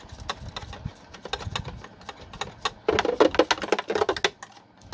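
Small clicks and taps of a screw and a metal-and-plastic fabric guide being handled and set against a sewing machine's bed, busier and louder for a second or so about three seconds in.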